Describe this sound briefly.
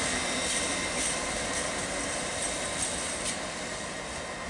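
LNER Class 801 Azuma train running through the station: steady rumbling running noise with a steady high whine over it, slowly fading.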